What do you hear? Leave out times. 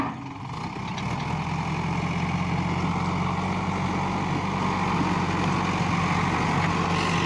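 JCB 3DX backhoe loader's Kirloskar diesel engine running under load as the front loader bucket pushes and levels gravel.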